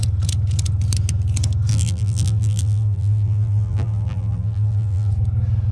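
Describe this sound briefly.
A truck engine idling steadily while a ratchet strap is cranked tight, in two long runs of rapid clicks, with a few single knocks of the strap hardware before them.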